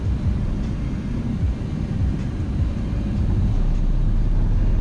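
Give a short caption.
Bus engine and road noise heard from inside the cabin while driving: a steady low rumble.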